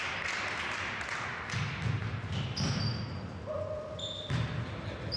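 A basketball bouncing on a hardwood gym floor, with repeated thuds from about one and a half seconds in, and sneakers squeaking briefly several times, all echoing in a large gym.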